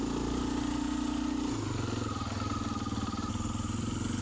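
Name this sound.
dirt bike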